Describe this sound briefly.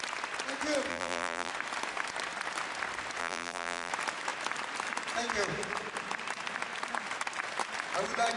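Large concert audience applauding steadily, with a few voices shouting out.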